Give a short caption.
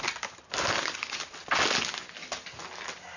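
Hundreds of plastic LEGO 2x4 bricks clattering as they pour out of a padded paper mailing bag onto a heap on carpet.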